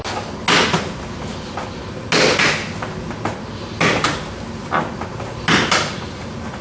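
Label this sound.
parry slaps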